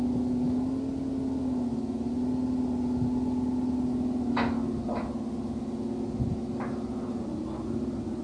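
Steady mechanical hum of a car transporter truck running, with a few light metallic clinks about four and a half and six and a half seconds in.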